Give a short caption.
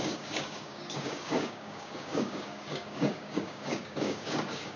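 A cloth in a rubber-gloved hand scrubbing a leather sofa with fast back-and-forth rubbing strokes.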